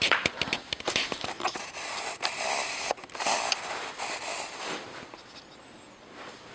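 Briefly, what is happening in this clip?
Close handling noise.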